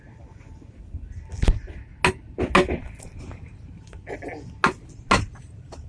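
Metal hammer striking a wooden-handled chisel as it chops a mortise into a turned wooden charpoy leg. Five sharp knocks: three about half a second apart, then a pause, then two more near the end.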